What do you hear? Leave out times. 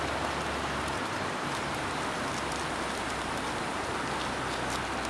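Steady rushing of flowing river water, an even hiss that doesn't change.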